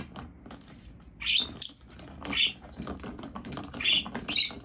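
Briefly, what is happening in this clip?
A rosy-faced lovebird working the swing lid of a plastic bin: a dozen or more sharp, irregular plastic clicks and clacks, some in quick pairs, as the lid tips and knocks.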